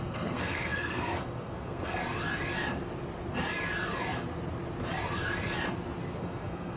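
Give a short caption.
Tsugami MU38SY CNC lathe running through axis moves.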